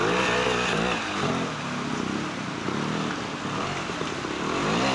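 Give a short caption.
Francis-Barnett two-stroke single-cylinder trials motorcycle revving up and down in repeated surges as it climbs over rocks, with rushing stream water beneath.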